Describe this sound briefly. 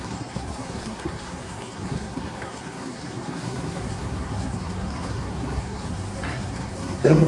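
Liquid trickling as it is squirted from a plastic squeeze bottle onto a dog's maggot-infested, infected ear to flush the wound, over the steady noise of a busy treatment room.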